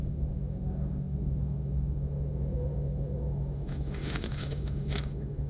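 Crunching and rustling, a few short sharp bursts between about four and five seconds in, over a steady low rumble.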